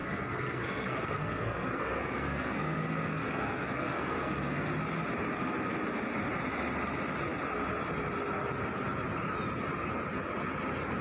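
Diesel engine of a SANY reach stacker running loud and steady as the container handler drives past, with a steady whine over it.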